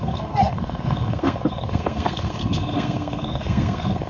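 Open-air ambience: a steady low rumble with indistinct voices, and faint short high chirps scattered through it.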